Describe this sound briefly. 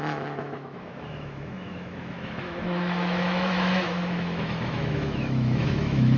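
Race-prepared VW Scirocco Mk1 engine revving hard as the car drives through a bend.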